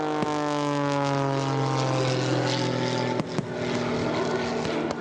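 Propeller airplane engine passing by, its pitch falling steadily for about three and a half seconds until it drops away. Sharp firework pops sound about half a second in, twice around three and a half seconds, and several more near the end.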